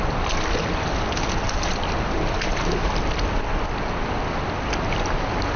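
Wind buffeting the microphone over open water: a steady low rumble, with scattered small ticks of water lapping.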